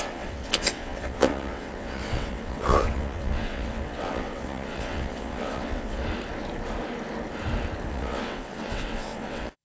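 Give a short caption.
Mountain bike riding heard from the rider's camera: tyres rolling with scattered clicks and rattles from the bike.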